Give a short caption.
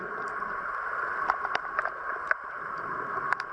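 Underwater sound picked up by a camera in its waterproof housing: a steady muffled hiss with many scattered clicks and a few low thuds.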